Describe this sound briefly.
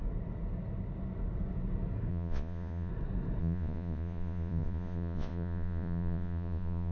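Car driving on a city road: a steady low rumble of engine and tyre noise.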